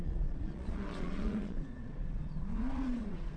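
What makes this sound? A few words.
rally car engine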